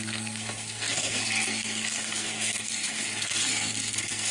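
African elephant feeding on dry branches: small twigs crackling and snapping as it strips them with its trunk and chews, with a louder knock near the end, over a steady low hum.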